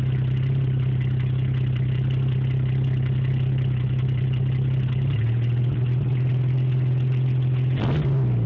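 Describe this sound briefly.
Exhaust of a mid-1970s Ford Granada Ghia with the engine running, a loud steady low drone from the tailpipe and silencer.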